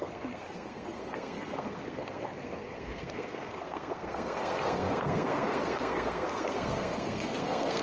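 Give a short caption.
Sea waves washing onto the shore: a steady wash of surf.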